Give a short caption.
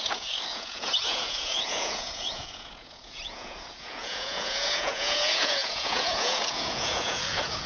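Brushless electric RC truck being driven hard on dirt: the motor whine rises and falls in short bursts of throttle, over the hiss and scrabble of tires sliding on loose ground. It swells and fades several times as the truck passes.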